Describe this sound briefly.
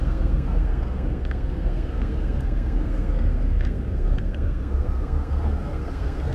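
City street ambience: a steady low rumble of passing car traffic, with indistinct voices of passers-by.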